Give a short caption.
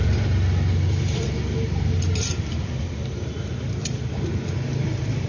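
Raw lote fish (Bombay duck) being cut and handled against a boti blade: scattered short, sharp clicks and light handling noise.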